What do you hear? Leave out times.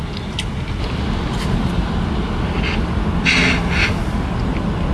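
Steady low rumble inside a car's cabin.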